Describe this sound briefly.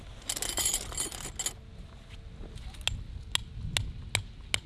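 Bundle of metal tent pegs jangling and clinking together on a clip at the belt.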